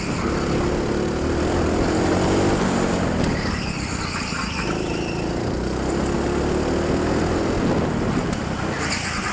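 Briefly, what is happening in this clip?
Junior kart's engine, heard from on board, running hard down the straights.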